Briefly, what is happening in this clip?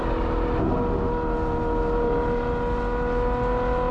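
Ferrari 812 GTS's naturally aspirated 6.5-litre V12 through a Novitec exhaust, heard from inside the car at motorway speed over road and wind noise.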